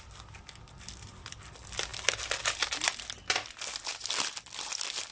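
A thin plastic packaging bag crinkling in irregular crackles as hands press, fold and lift it.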